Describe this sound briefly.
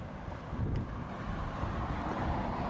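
A car going by on the road.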